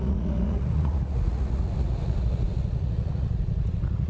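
Yamaha XSR 700's parallel-twin engine under way, pulling at steady revs, then dropping to lower, pulsing revs about a second in.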